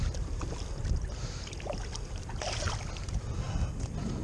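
Water splashing beside a kayak as a hooked striped bass thrashes at the surface while being handled, in short splashes with the loudest about two and three seconds in. Low wind rumble on the microphone underneath.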